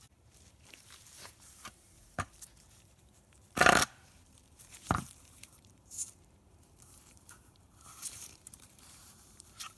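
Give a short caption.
Gloved hands handling a plastic coolant reservoir and its hose connections: scattered scrapes, rustles and sharp clicks.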